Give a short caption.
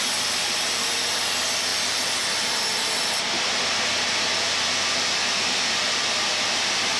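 Band sawmill running, its vertical blade ripping lengthwise through a teak log as the carriage feeds it past: a steady, loud sawing noise.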